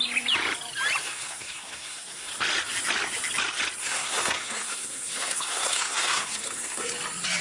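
Water sloshing and splashing in uneven surges as a jaguar wades into a river and swims.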